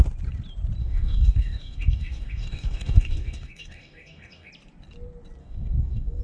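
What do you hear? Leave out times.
Songbirds at a feeder.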